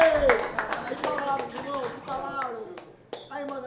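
A few people clapping and shouting: a long drawn-out shout rises and falls over the first half second amid fast clapping. The clapping thins out after about a second while voices carry on.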